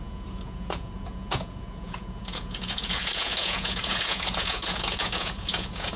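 Foil wrapper of a Panini Chronicles Baseball card pack torn open and crinkled for about three seconds, starting about two and a half seconds in. Before it come a few light clicks of cards being handled.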